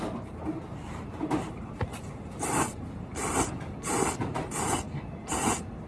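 Someone slurping thick udon noodles: six short, hissy slurps in quick succession, starting a little under halfway through.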